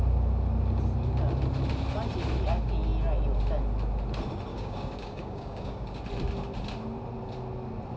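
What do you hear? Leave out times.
Cabin sound of an MAN A95 double-decker bus under way.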